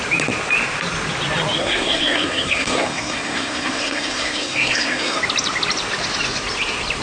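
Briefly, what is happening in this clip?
Songbirds singing around a reedy pond: many overlapping short chirps and trills, fairly faint.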